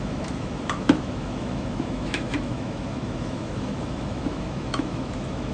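A few faint plastic clicks and taps as a wiring connector is fitted to the back of a marine tachometer gauge, the sharpest about a second in, over a steady background noise.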